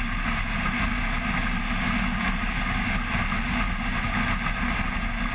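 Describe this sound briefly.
Flex-wing microlight trike in level cruising flight, its engine and pusher propeller running steadily at constant power, with wind rushing over the microphone.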